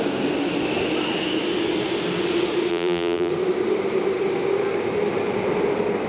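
Tokyo Metro subway train pulling out of an underground station, its motor hum slowly rising in pitch as it picks up speed over steady rumbling running noise. A high hiss stops about halfway through.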